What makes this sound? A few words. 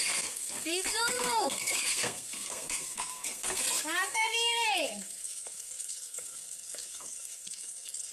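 kitchen utensils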